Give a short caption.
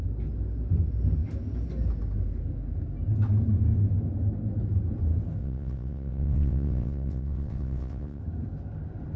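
Ride inside a Konstal 105Na high-floor tram: a steady low rumble of its DC traction motors and gearing with the wheels running on the rails.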